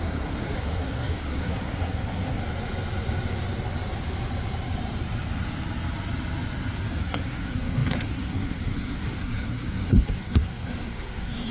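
A car's steady low rumble, with a few faint clicks and then two heavy thumps about half a second apart near the end.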